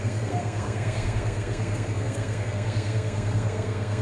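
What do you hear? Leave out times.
Steady low hum of a running electric motor, with a few faint short scuffs over it.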